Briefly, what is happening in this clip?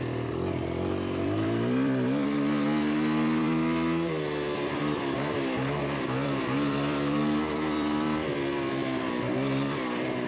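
A Kawasaki KLX trail bike's small single-cylinder four-stroke engine revving up and down as it is ridden through berms and jumps.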